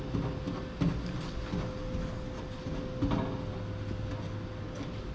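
Steady low hum and rumble of a workshop, with a few light knocks and faint taps as a rag is dabbed on a painted steel truck fender and the panel is handled.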